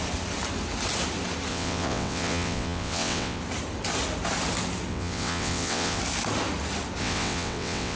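Bubble wrap and plastic sheeting crinkling and rustling in short bursts as they are pulled and handled around a mesh chair. The loudest bursts come about five and a half to six and a half seconds in, over a steady low hum.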